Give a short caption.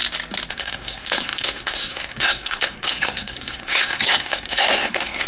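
A foil trading-card pack wrapper being torn open and crinkled by hand.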